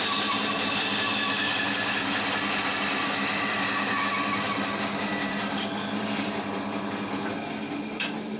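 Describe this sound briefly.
Woodworking bandsaw running steadily as its blade cuts through a wooden block, taking the bottom off a stick blank.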